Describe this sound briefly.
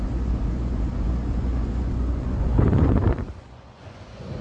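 Steady low rumble of an outdoor central-air condenser, a 5-ton Concord 4AC13, running, mixed with wind buffeting the phone's microphone.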